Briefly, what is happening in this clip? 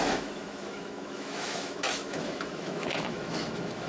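A refrigerator door opened and things inside the fridge handled and moved: a string of scattered clicks and knocks, two of them sharper and louder, over a rustling start.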